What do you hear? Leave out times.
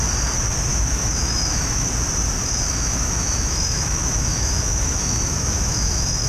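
Crickets chirping in a steady chorus: a continuous high trill with a fainter, evenly pulsing chirp just beneath it, over a low steady rumble.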